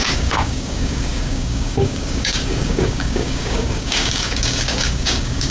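Light clicks and taps of a glass slide being swapped onto a microscope stage: a few single clicks, then a quick run of small ticks about two-thirds of the way through as the new slide is slid into place.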